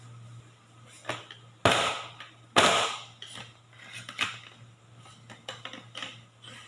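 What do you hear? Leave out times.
Small metal baking tins knocking and scraping on a metal baking tray as they are shifted about: a string of sharp knocks and clatters.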